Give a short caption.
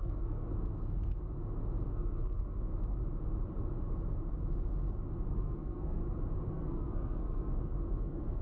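Steady in-cabin noise of a car cruising on a highway: a low rumble of road and engine noise with no changes, picked up by a windscreen-mounted GoPro's built-in microphone.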